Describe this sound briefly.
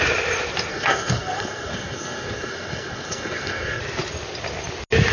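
Mountain bike rolling over a stony trail.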